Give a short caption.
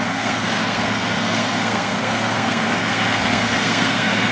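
Sugarcane harvester and haul-out tractor working together: a steady diesel engine hum under the dense noise of cane being chopped and elevated into the bin. It grows louder through the clip.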